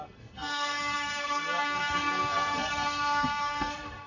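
Train horn sounding on the approach into a station: a brief break just after the start, then one long steady blast held almost to the end.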